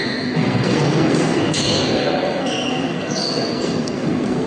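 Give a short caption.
Floorball play in an echoing sports hall: sneakers squeaking on the court floor in short high squeaks, and plastic sticks clacking against the ball and each other.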